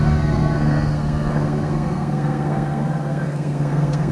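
Electric motor and propeller of a Hobbyking Teksumo RC delta wing in flight, a steady whine under throttle as it climbs for altitude.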